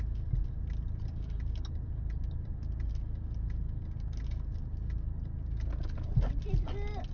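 Steady low rumble of a car idling, heard from inside the cabin, with scattered light clicks and rustling over it.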